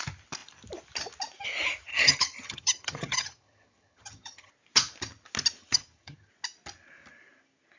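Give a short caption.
Plush husky toy squeaking as it is squeezed and squashed, with rustling and bumps of handling close to the microphone.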